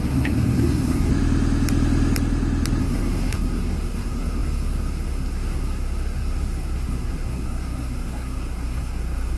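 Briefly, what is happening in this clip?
Road traffic.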